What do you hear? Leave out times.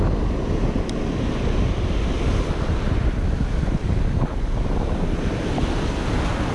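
Ocean surf breaking and washing around the shins in the shallows, a steady rushing wash, with wind buffeting the microphone.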